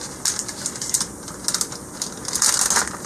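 Spatula spreading soft butter across wax paper on a metal cookie sheet: irregular short ticks and light scrapes, busiest about two and a half seconds in.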